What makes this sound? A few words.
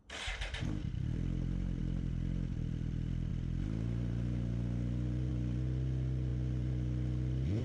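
motorcycle exhaust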